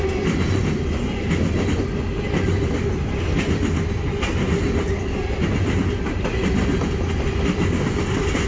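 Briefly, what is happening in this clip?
Coal train's freight cars rolling past close by: a steady rumble of steel wheels on rail with a continual clickety-clack of wheels over rail joints, and a thin steady ringing tone.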